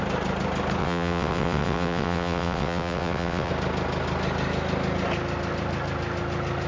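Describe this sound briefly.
Semi truck's diesel engine idling steadily, with a couple of faint clicks late on.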